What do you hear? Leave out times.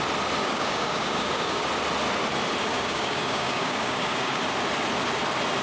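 Skyranger microlight's Rotax 912 flat-four engine and propeller running steadily, heard from the cockpit under a heavy rush of wind.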